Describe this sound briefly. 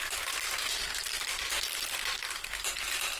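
Marbles rolling and clattering through a plastic marble run: a dense, continuous rattle of clicks and small knocks as they run along the tracks and drop through the tubes.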